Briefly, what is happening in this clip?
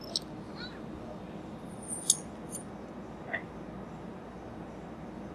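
Scattered metallic clinks and knocks from a liquid-helium transfer line being handled and lowered into a storage dewar.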